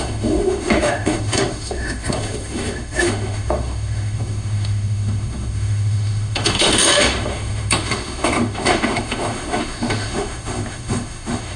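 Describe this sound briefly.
Metal cylinder head and new head gasket being handled and set onto a Briggs & Stratton L-head engine block: light clinks and scrapes of metal on metal.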